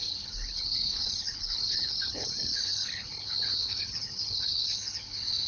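Insects chirring in high-pitched, trilling bouts that start and stop every second or two.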